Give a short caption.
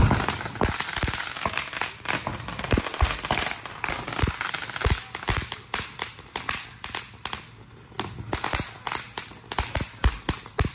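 Ground fireworks crackling.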